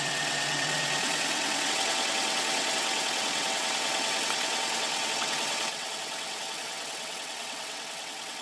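Nissan QR25DE 2.5-litre four-cylinder engine idling steadily just after being started, running on newly fitted spark plugs as a check of the plug change. The sound turns quieter about five and a half seconds in.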